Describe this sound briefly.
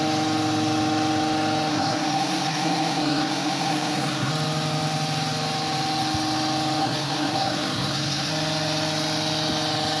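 Gas-powered hedge trimmer's small engine running steadily at high revs as its blades shear through a shrub.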